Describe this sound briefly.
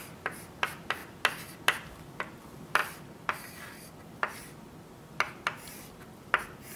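Chalk writing on a blackboard: about a dozen sharp, irregular taps and short scratchy strokes as letters and brackets are drawn.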